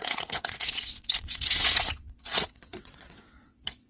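Foil Pokémon booster pack wrapper being torn open and crinkled by hand, a dense crackling tear lasting about two seconds, followed by a few short rustles as the cards come out.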